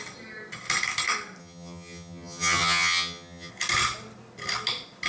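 Metal fork scraping and clinking against a plate in about four short bursts.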